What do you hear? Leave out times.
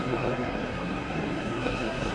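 A Merseyrail Class 777 electric train, built by Stadler, pulling out of the station.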